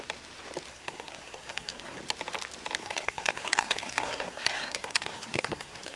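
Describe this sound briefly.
Wind-driven snow in a blizzard pelting the camcorder: dense, irregular ticking and crackling over a steady hiss.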